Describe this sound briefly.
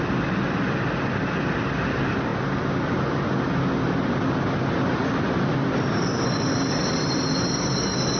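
Metro-North M8 electric multiple-unit train pulling into an underground platform.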